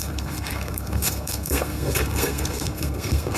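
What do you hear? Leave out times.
Small hands handling a plastic Kinder Joy egg and its red toy capsule, prying the plastic: scattered light clicks and taps.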